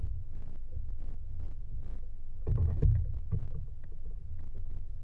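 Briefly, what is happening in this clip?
Low, steady rumble of a small fishing boat under way at trolling speed, from its motor and hull. Scattered knocks come through it.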